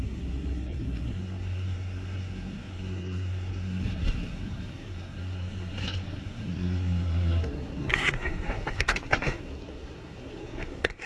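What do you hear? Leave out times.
Airliner engine and cabin noise heard from inside the plane on the ground.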